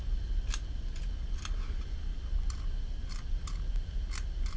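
Vintage Evans cigarette case/lighter's thumb lever and flip-top lid clicking, about nine short metal clicks at uneven intervals, as the freshly reassembled lighter action is worked open and shut with no flint fitted yet.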